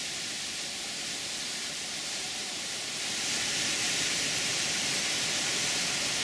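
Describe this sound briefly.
Steady rushing of the Iguazú Falls waterfalls.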